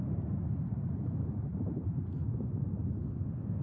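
Steady low rumbling noise in the open air, unbroken and with no distinct events.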